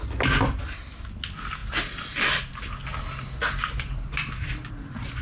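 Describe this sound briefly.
Ratchet wrench clicking stroke after stroke as the pinion nut of a Ford 9-inch rear end is tightened down against the yoke.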